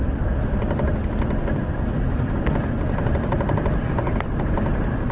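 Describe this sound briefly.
Jeep Wrangler driving over a rough dirt trail: steady engine and tyre noise with continual rattling and knocking.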